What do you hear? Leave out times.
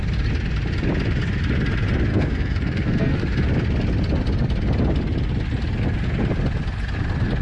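Vintage International tractor engine running steadily under load while pulling a mounted plough through the soil.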